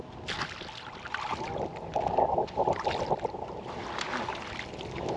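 Hooked bass splashing at the surface beside the boat and being scooped up in a landing net, with irregular sloshing and splashes that start about half a second in and are loudest around two to three seconds in.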